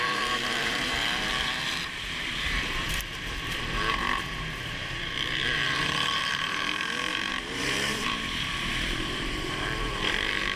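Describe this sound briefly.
Kawasaki KX500's 500 cc single-cylinder two-stroke engine being ridden hard, revving up and down over and over, its pitch climbing and dropping many times, over a steady rushing noise.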